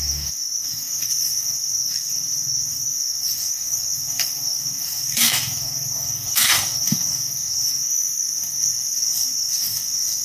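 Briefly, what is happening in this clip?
Steady high-pitched insect chorus, like crickets.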